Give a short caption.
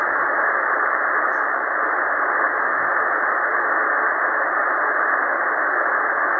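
Steady hiss of shortwave band noise from a Tecsun PL-990x receiver in LSB on the 40-metre band, with no voice on the frequency: the calling station has stood by to listen for replies.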